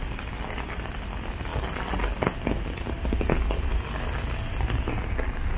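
Steady rain hiss on a wet city pavement, with a low hum underneath and scattered sharp taps about one and a half to three and a half seconds in.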